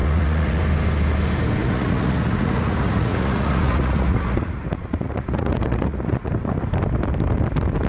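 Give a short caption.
Car driving along a road, with tyre and engine noise and wind buffeting the microphone in gusts.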